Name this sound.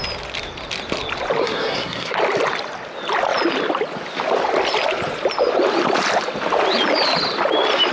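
rowboat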